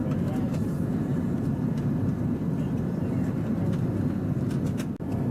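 Steady cabin noise of an Airbus A330-300 in flight, heard from inside the cabin: a loud, even low roar of engines and airflow. It dips briefly twice, and a few faint clicks sit on top.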